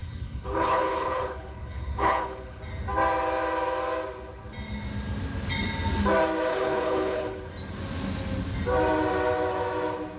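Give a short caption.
An Amtrak passenger train's locomotive horn sounds about a dozen blasts, long and short, as the train approaches a grade crossing. Under the horn.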